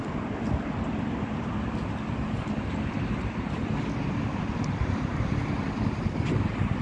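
Wind buffeting the phone's microphone, with a steady rumble of traffic beneath it.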